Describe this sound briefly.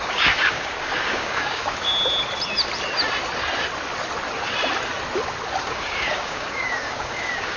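Bird calls.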